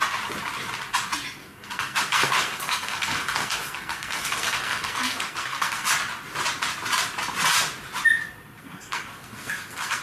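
Two Jack Russell terriers tussling over a toy, their claws clicking and scrabbling on a hard floor in quick, irregular bursts. A short high squeak comes near the end.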